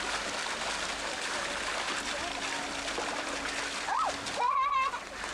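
Water splashing steadily from a fountain jet into a penguin pool. Near the end come a short gliding call and then a louder, wavering high-pitched call lasting about half a second.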